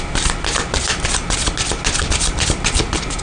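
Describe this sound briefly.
A deck of oracle cards shuffled by hand, passed from hand to hand in an overhand shuffle: a continuous run of quick, irregular card-on-card flicks and slaps.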